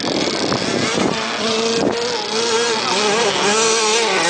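Small 50cc motocross bike engine revving, its pitch wavering up and down as the throttle is worked, growing louder as the bike comes closer. A sharp knock sounds about one and a half seconds in.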